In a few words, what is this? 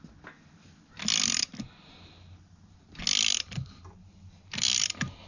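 ratchet wrench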